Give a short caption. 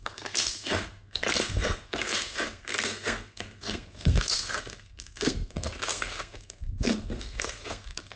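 Hands stretching, folding and pressing a large mass of glossy slime with small bits mixed in.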